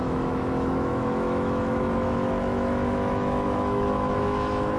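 Royal Enfield Continental GT motorcycle engine running at steady cruising speed, its pitch creeping slowly upward and then dropping near the end, with wind rush on the microphone.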